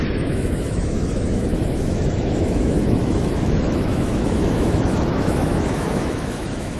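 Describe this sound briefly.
Ocean waves.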